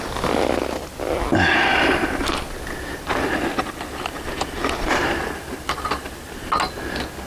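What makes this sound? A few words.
drill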